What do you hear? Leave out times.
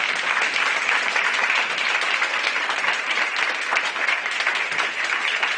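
Audience applauding.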